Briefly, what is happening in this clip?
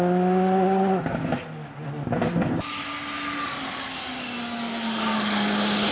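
Turbocharged four-cylinder R5 rally car engines driven flat out, one car after another: revs climb through the gears with quick upshifts and fall away as the cars lift off and brake, the engine note cutting off sharply several times.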